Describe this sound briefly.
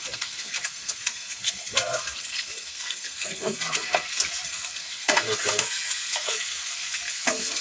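Shredded stingray meat frying and sizzling in oil in a pan as it is stirred and turned with a spatula, the spatula scraping and knocking against the pan at irregular moments.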